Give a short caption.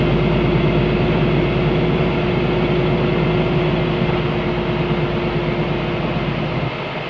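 Inside the cabin of an Ursus CitySmile 12LFD city bus, its Cummins ISB6.7 diesel engine and Voith automatic gearbox run with a steady low hum and a held tone.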